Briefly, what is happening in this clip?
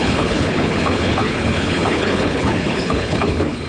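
Freight train of enclosed double-deck car-transport wagons rolling past close by: a steady rumble of wheels on the rails, with scattered clicks at the rail joints.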